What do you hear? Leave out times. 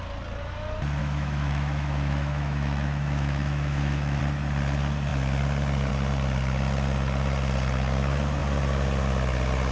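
Mahindra 585 DI XP Plus tractor's four-cylinder diesel engine running hard at steady revs under load as it claws up a loose sand slope, rear wheels spinning in the sand.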